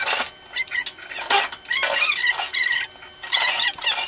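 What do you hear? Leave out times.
Cordless drill-driver spinning screws out of a tumble dryer's sheet-metal back panel in several short runs, with clicking and rattling of screws and metal between them.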